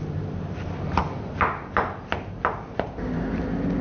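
Silicone spatula stirring a thick mashed-potato mixture in a glass bowl, its strokes knocking against the glass six times in quick succession over the second half.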